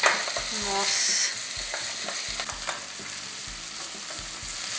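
Diced bacon and onion frying in butter in a steel pot: a steady sizzle, swelling for a moment about a second in as sliced leeks go into the hot fat, with a silicone spatula scraping and stirring against the pot.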